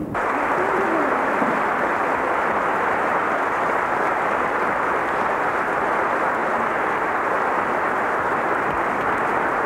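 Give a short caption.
Audience applauding.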